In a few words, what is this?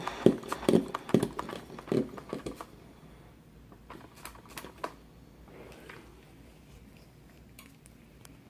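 steam iron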